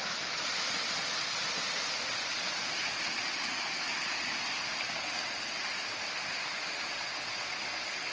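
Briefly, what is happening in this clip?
Water from a man-made, pump-fed waterfall pouring and splashing in a steady, even rush, mostly high in pitch.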